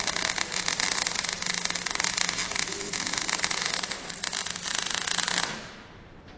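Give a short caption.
Electric arc welding on the steel hull of a Churchill tank.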